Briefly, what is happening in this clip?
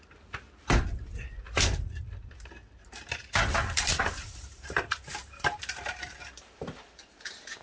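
Irregular knocks and clinks of objects being handled and set down while a wood fire is being built and lit, about a dozen sharp strikes spread out with pauses between them.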